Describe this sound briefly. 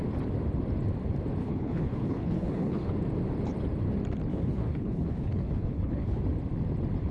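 Steady road and engine rumble of a vehicle driving on the highway.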